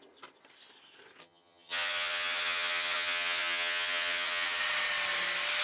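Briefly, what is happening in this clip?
A few scattered knocks and clicks of a steel blade being handled and clamped in a bench vise.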